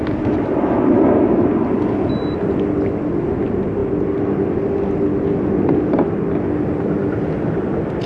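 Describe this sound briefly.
Steady wind and water noise around a kayak, with a faint low hum coming and going.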